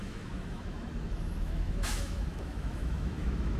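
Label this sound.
bus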